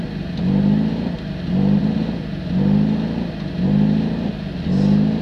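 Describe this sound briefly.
Alfa Romeo 33 4x4's 1.7-litre 16-valve flat-four engine idling fast in a stationary rally car.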